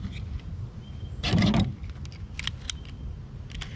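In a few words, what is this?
hatchet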